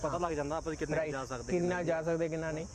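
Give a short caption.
A steady, high-pitched insect chorus, crickets or cicadas chirring without a break, behind a man's voice talking.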